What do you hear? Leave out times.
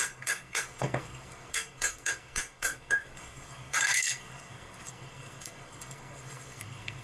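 A mature coconut being struck to crack it open.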